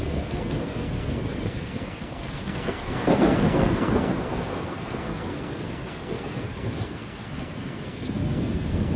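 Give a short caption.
Thunderstorm: steady heavy rain with rumbling thunder.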